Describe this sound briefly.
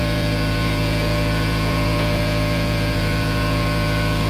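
A steady machine hum made of several even tones.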